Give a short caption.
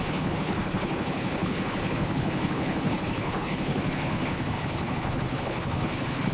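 An engine or motor running steadily with a low hum.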